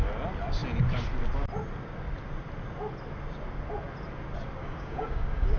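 A dog barking in short yaps, about once a second, over indistinct voices and a low background rumble.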